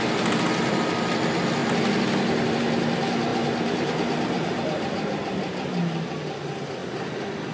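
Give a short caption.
Inside a Wright Solar-bodied Scania single-deck bus on the move: the diesel engine runs steadily under road noise and body rattles, with a few sharp knocks.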